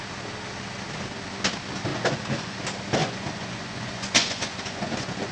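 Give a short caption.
Faun Variopress rear-loading garbage truck at work.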